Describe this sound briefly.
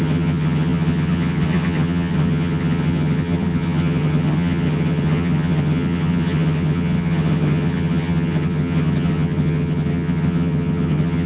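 Steady low drone inside the cabin of an Airbus A350-900 taxiing on the ground, its Rolls-Royce Trent XWB engines running at taxi power, with a faint steady hum in the noise.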